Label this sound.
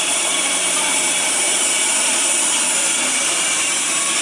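truck engine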